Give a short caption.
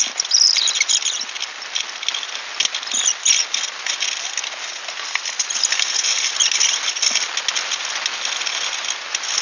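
Stiff brown kraft paper crinkling, crackling and tearing as a hole is cut and ripped out of a sheet by hand, with sharp clicks and rustles throughout.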